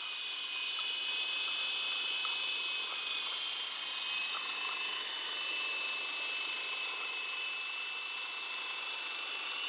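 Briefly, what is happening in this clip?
Electric motors and coaxial twin rotors of an Esky Big Lama RC helicopter whining in flight. The pitch of the whine dips and recovers now and then, and the sound grows louder and softer as the helicopter moves about.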